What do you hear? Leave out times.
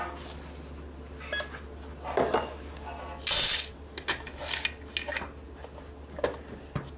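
Scattered clicks, clinks and knocks of coffee gear being handled: beans, a metal dish and a stainless cup around the grinders.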